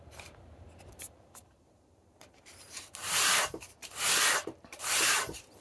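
A wooden disc rubbed on a sheet of sandpaper laid flat on a board, flattening the base of a hand-carved goblet. Three long scraping strokes come about a second apart, starting about three seconds in, after a few faint knocks of the disc being handled.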